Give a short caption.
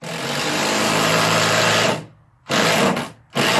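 Cordless drill driver driving a screw to secure a hanging shed door panel.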